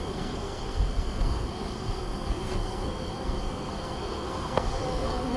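Honeybees buzzing around a freshly opened hive, with the wavering buzz of a bee flying close near the end.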